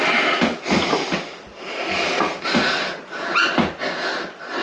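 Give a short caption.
A man breathing hard through a set of weighted leg exercise.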